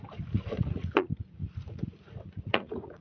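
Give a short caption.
Small wooden boat being poled and worked by hand: a steady low rumble of water and wind under scattered sharp knocks of the wooden pole and feet against the hull, a few of them loud.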